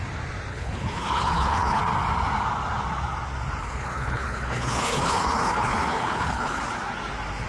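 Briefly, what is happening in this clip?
Wind buffeting the phone's microphone, a heavy low rumble.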